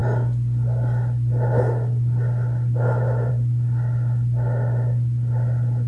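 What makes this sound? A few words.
breathing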